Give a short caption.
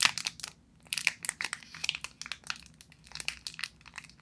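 Plastic and foil-lined candy bar wrappers crinkling and crackling as hands squeeze, twist, pull open and crumple them. A dense, irregular stream of sharp crackles with short pauses.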